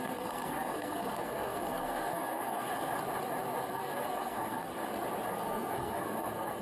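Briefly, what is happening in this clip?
Gauge 1 electric model train running along its track, heard from a camera riding on the train: a steady rumble of wheels on rails and motor, with a few light clicks.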